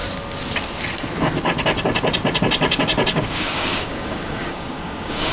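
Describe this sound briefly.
Coin scratching the coating off a paper scratch-off lottery ticket in quick back-and-forth strokes.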